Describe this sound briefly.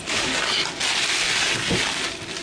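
Thin clear plastic bag crinkling and rustling as a hand handles it and reaches into it.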